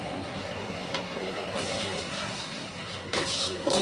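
Metal ladle scraping and clanking against a wok as food sizzles in it, over a steady low hum. Sharp clanks about two seconds in and twice more near the end, the last the loudest.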